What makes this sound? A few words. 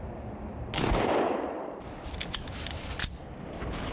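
gun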